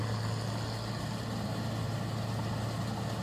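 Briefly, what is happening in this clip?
New Holland combine harvester running steadily while it cuts and threshes rice, its diesel engine a constant low hum under dense machinery noise.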